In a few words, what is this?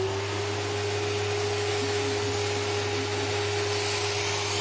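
vacuum cleaner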